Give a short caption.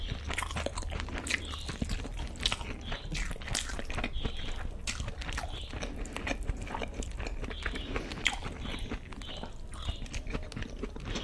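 Close-up eating sounds. First, fingers squish and mix fried rice through Manchurian gravy.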